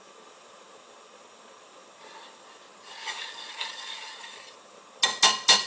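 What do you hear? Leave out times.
Metal kitchen utensils clinking and knocking against pans and containers on the hob in short, irregular clusters.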